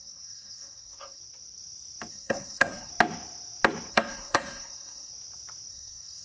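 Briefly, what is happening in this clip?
Hammer driving nails through a steel hurricane strap into a wooden rafter.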